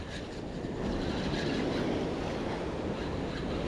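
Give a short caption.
Ocean surf churning and breaking against rocks, with wind buffeting the microphone.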